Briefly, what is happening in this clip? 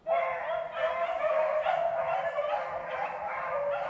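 Pack of beagles baying together on a rabbit's trail, several voices overlapping without a break.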